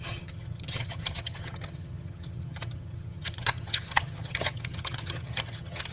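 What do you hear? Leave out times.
Wax paper wrapper of a 1986 Topps baseball card pack being crinkled and torn open, in irregular bursts of short crackles, over a steady low hum.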